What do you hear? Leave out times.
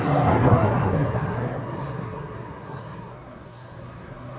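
A car driving past.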